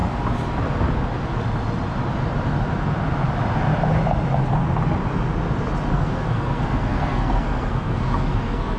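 Downtown street traffic: a steady low rumble of passing vehicles, with a car driving through the intersection near the end.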